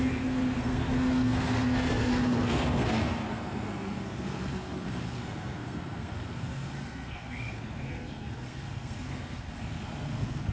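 Road traffic: a truck drives past close by with a steady engine hum, loudest about two and a half seconds in, then moves away. Quieter traffic follows, with a motorcycle passing near the end.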